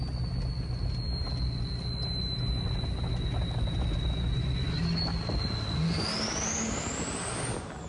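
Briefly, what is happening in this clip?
Built 6.0 Powerstroke V8 turbo-diesel with a 10-blade KC turbo whistling over the engine as the truck accelerates and lets off, the high whine rising and falling in pitch with the throttle.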